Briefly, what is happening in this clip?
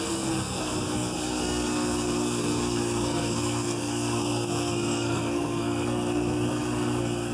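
Outboard motor driving a small canoe at speed, a steady engine hum over the rush of water along the hull.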